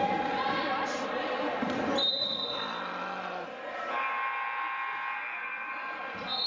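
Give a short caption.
Basketball game in a gymnasium: the ball bouncing on the hardwood with sneaker squeaks and players' voices echoing in the hall.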